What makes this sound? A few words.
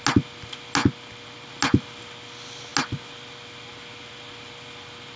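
computer mouse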